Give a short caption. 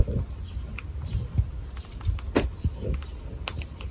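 Cockatiel pecking at seeds: scattered light taps and clicks of its beak at irregular intervals.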